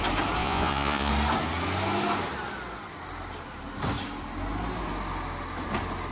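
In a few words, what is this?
garbage truck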